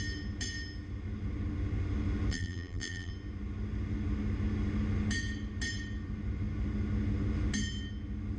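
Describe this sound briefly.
Steady loud drone of ship's engine-room machinery.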